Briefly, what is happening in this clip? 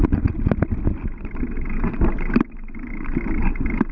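Mountain bike ridden over a dirt forest trail: a steady rush of wind and tyre noise with a deep rumble, broken by frequent rattles and knocks as the bike jolts over bumps.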